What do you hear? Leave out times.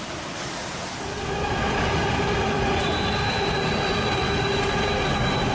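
Steady city background noise.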